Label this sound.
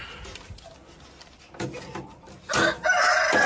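rooster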